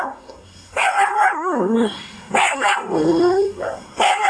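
Small long-haired dog howling in several short bouts, each cry wavering up and down in pitch, with brief quiet gaps between. It is the dog's distress at fireworks.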